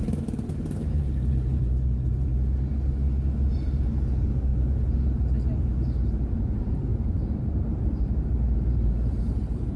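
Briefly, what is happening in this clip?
A car's engine and tyre noise heard from inside the cabin while driving, a steady low hum whose pitch rises and falls with speed.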